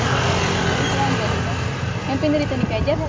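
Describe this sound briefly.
Motorcycle tricycle's engine running at a steady low hum, with many short high chirping calls over it.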